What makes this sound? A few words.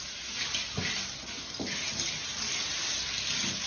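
shower head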